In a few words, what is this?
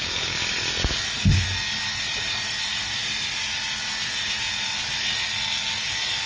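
hair clippers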